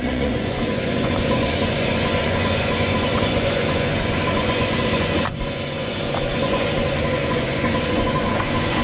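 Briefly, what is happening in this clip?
An engine running steadily, with a few sudden breaks.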